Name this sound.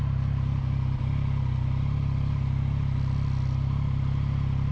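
motorcycle engine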